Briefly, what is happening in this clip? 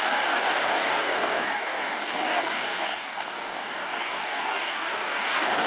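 Small waves washing up on a sandy beach.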